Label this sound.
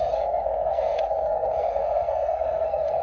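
static noise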